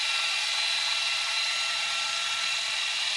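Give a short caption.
A sailboat's engine and propeller heard underwater through a hydrophone: a steady mechanical whir carrying several constant high whining tones over a hiss. It slowly grows fainter.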